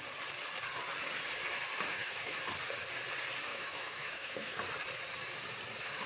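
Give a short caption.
Keema masala with freshly added capsicum strips sizzling steadily in a pot, with a wooden spatula stirring through it now and then.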